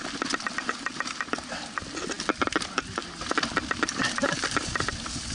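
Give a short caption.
Mountain bike descending a rough, partly snowy forest trail, its frame and parts rattling and clattering continuously over the bumps, over a steady rush of tyre and wind noise.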